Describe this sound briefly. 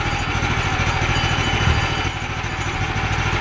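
Portable bandsaw sawmill's gas engine running steadily at idle, with several short knocks of wood and metal as the blank and sawn boards are handled on the mill bed.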